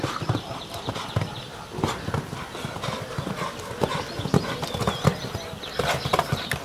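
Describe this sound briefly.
Show-jumping horse's hooves cantering on a sand arena: a steady, uneven run of hoofbeats through the round.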